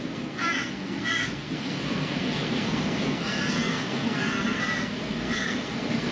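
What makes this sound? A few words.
bird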